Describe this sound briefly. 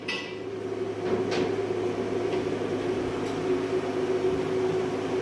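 Steady drone of a ship's engine-room machinery.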